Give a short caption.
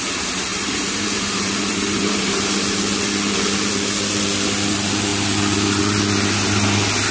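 Ryobi 1800 PSI electric pressure washer running with its trigger held.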